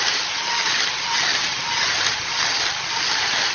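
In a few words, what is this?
angle grinder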